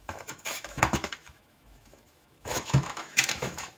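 Cardboard box and plastic-bagged kit parts handled, rustling and crinkling in two short spells with a quiet pause between them.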